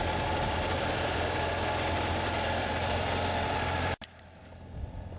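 Steady low hum like an idling engine, with a hiss over it, that cuts off suddenly about four seconds in, leaving a much quieter background with a few faint clicks.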